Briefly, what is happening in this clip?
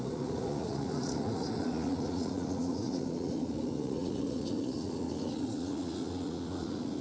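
A field of modified race cars circling the oval at slow, steady pace, many engines blending into one even drone with no hard acceleration.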